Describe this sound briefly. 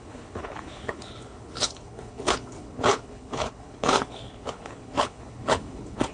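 A person chewing crunchy food close to a clip-on microphone.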